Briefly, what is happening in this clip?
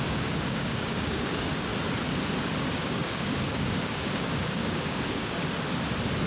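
A broad waterfall pours over a rock ledge, and its water rushes and churns through the rocks below in a steady, loud rush.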